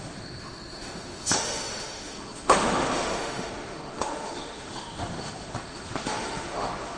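Badminton rackets striking a shuttlecock in a rally, each hit echoing in a large hall. There is a sharp hit about one and a half seconds in and a louder one just under three seconds in with a long echo, then lighter taps.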